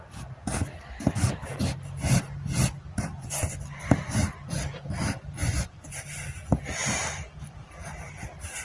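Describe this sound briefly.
Cloth rubbing and brushing against the microphone, making irregular scratchy rustles and small knocks.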